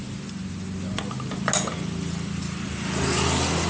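Metal clinks and scrapes as a motorcycle rear drum-brake backing plate is handled and set into the wheel's brake drum, with one sharp clink a little before halfway. A steady low mechanical hum runs underneath.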